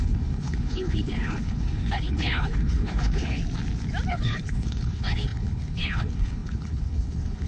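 Wind rumbling on the microphone, with short high gliding calls about once a second over it.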